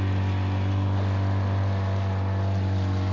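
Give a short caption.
Motorboat engine running steadily at speed as the boat drives through the water, with water rushing and splashing along the hull.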